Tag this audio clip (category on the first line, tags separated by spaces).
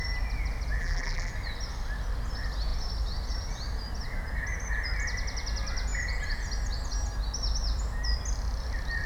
Soundscapes > Nature
alice-holt-forest meadow nature field-recording phenological-recording soundscape natural-soundscape raspberry-pi